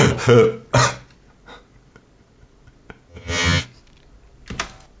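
A person coughing: three quick coughs in the first second, then one more about three and a half seconds in.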